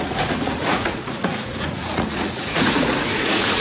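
Cardboard box and plastic wrapping rustling and scraping as a plastic-wrapped bin is pulled out of its box, with a few light knocks.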